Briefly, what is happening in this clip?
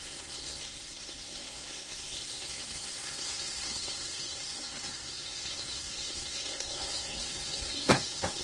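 Flour-breaded cube steaks frying in hot grease in a skillet, a steady crackling sizzle.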